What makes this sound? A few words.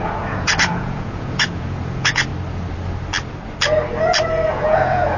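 parrot chick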